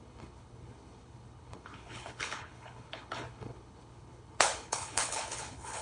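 Small cat treats clicking and rattling across a hard floor in two bursts of taps, the second opening with a sharp tap about four and a half seconds in.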